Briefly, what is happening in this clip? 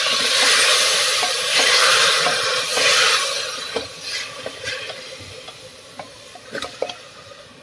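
Minced mutton sizzling in hot oil in a stainless steel pressure cooker while it is stirred, the spatula clicking against the pot now and then.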